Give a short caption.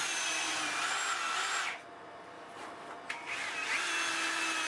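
Cordless drill with a small bit boring out the old wedge in an axe head's eye.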